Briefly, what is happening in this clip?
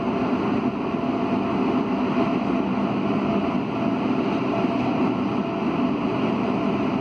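Running noise heard from inside a CAF NS-07 rubber-tyred metro train moving at speed through a tunnel.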